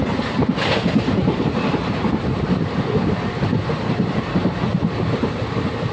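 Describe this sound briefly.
Moving train heard from an open coach doorway: steady rumbling and clattering of wheels on the rails.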